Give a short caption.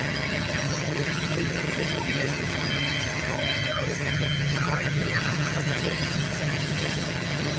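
Freight cars of a CSX coil train rolling past on steel wheels and rail, a steady rolling noise without a break.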